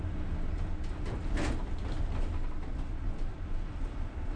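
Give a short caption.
UTTZ-6241.01 (MAZ-203T) trolleybus driving, heard from the driver's cab: a steady low rumble of the body and tyres with a faint steady hum above it. Short knocks and rattles come now and then.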